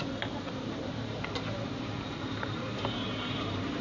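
A few sharp, light clicks of a metal spoon against a ceramic plate as sauce is spooned onto mashed eggplant, over a steady low background hum.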